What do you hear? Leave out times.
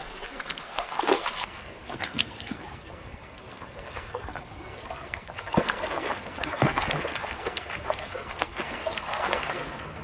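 Flowing creek water with scattered splashes as a hooked rainbow trout thrashes at the surface while being played to the net.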